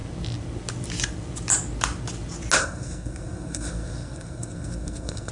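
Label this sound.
makeup compact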